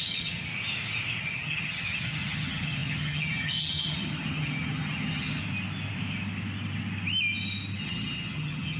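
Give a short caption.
Birds chirping and singing: many short, scattered calls over a steady high hiss.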